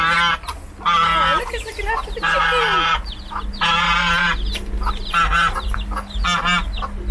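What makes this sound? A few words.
pigeon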